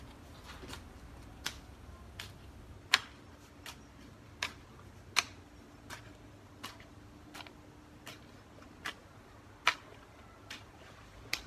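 Garden hoe chopping into soil in a steady working rhythm: a sharp strike about every three-quarters of a second, some hits louder than others.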